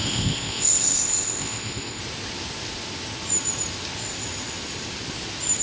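Four faint, thin, very high-pitched bird calls, each dropping a little in pitch, the first and longest lasting about a second.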